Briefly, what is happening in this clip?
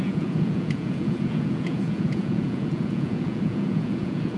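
Steady low rumble inside the cabin of a Boeing 737-800 on final approach: engine and airflow noise heard over the wing.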